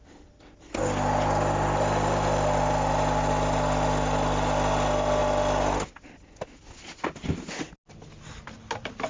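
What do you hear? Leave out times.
Clicks and knocks of a capsule holder being handled and loaded into a Krups Dolce Gusto capsule coffee machine.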